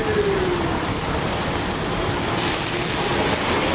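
Steady hiss of rain falling on umbrellas and the street, mixed with traffic noise, with a brief faint voice near the start.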